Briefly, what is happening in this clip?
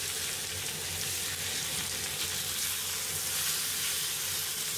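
Bone-in chicken legs and aromatic vegetables sizzling in a sukiyaki pan on the stove: a steady frying hiss.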